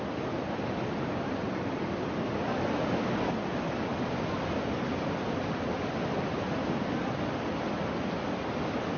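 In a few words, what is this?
rapids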